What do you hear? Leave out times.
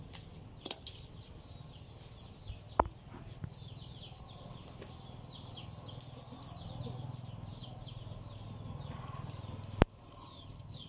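Rattan strands rustling and clicking as a basket is woven by hand, with a few sharp snaps or taps.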